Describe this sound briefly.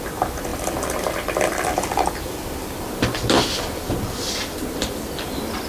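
Tea trickling from a glass teapot into tea glasses.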